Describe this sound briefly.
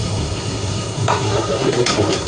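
Gram-flour-battered stuffed green chilli pakoras sizzling faintly in hot oil as they are lifted out of the kadai with a steel slotted spoon, with a few light clicks of the spoon against the pan.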